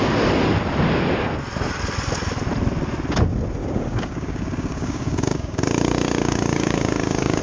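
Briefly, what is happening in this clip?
A mini bike's small engine runs hard at road speed under a heavy rush of wind noise.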